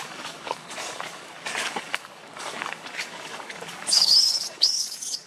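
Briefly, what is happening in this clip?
Baby long-tailed macaque squealing.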